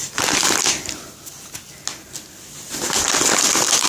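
Glossy Christmas wrapping paper crinkling as hands handle and open a small gift. A short burst comes about half a second in, then a quieter spell with a few light ticks, then steady crinkling from about three seconds in.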